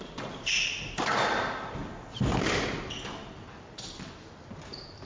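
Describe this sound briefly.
A squash rally.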